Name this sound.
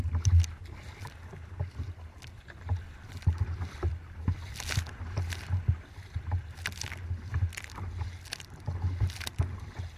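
kayak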